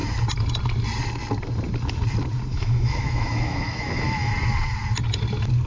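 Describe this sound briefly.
Mountain bike ridden along a dirt singletrack, heard from a camera on the bike or rider: a constant heavy low rumble of wind buffeting and trail vibration.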